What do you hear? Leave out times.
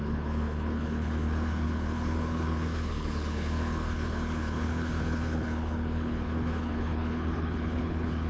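ATV engine running steadily under way.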